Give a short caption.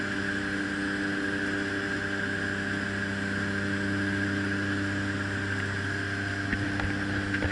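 Short Skyvan's twin turboprop engines droning steadily, with wind rushing past the open rear ramp door, heard from inside the cabin.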